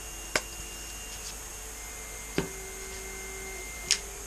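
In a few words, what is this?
room tone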